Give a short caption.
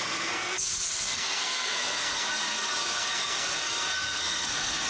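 Handheld electric grinder working on the steel deck plate.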